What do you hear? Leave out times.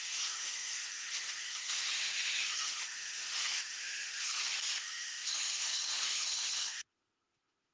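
Handheld rotary tool (mini drill) running and grinding into the plastic housing of a correction-tape dispenser.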